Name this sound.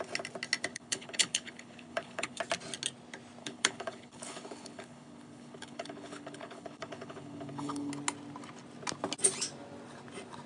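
heat gun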